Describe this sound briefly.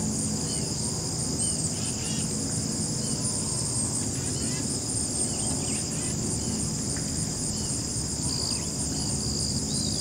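A steady high-pitched insect chorus, with scattered short chirps over it.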